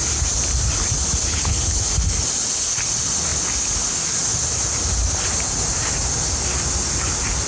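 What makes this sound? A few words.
insects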